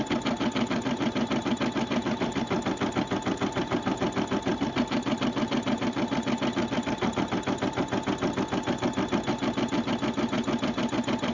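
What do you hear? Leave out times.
Brother single-needle embroidery machine stitching out a design, its needle running in a fast, steady rhythm.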